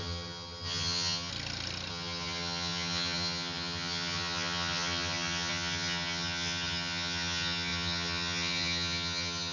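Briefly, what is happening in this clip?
Massey Ferguson 1035 DI tractor's three-cylinder diesel engine running steadily under load while pulling a puddler through a flooded field.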